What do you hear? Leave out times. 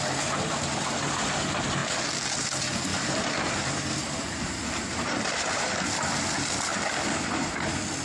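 Komatsu hydraulic excavator demolishing a wood-framed building: the diesel engine runs steadily under load while wood splinters and debris crunches and crashes down in repeated bursts.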